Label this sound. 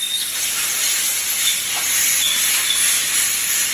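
factory noise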